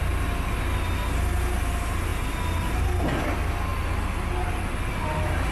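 Forklift engine running with a steady low rumble and a faint wavering whine while lowering a bundle of OSB sheathing panels onto a flatbed trailer. A single thump about three seconds in as the load settles onto the lumber bunks.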